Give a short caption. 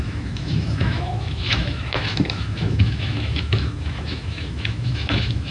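A sheet of paper being folded and creased by hand: faint rustling and small scattered clicks as the fingers press the folds.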